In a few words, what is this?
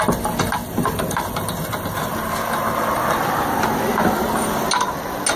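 lug nut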